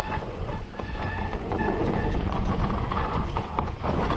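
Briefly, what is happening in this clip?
Mountain bike riding down a rough trail: steady tyre and wind noise with the frame and parts rattling over bumps.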